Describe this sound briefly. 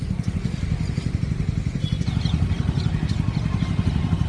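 Motorcycle engine idling close by: a steady, evenly pulsing low rumble that holds without change.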